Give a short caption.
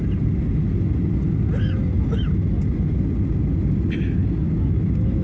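Steady rumble of a jet airliner in flight as heard inside the cabin: engine and airflow noise from a window seat over the wing. Faint voices come through briefly a few times.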